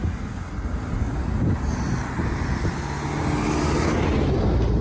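A box lorry driving past at road speed, its engine and tyre noise growing louder as it approaches and loudest about four seconds in as it passes close by.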